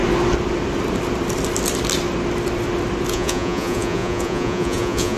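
Scissors snipping and cutting through plastic stretch wrap and packing tape on a cardboard parcel, heard as a few short, sharp snips. A steady low hum runs underneath.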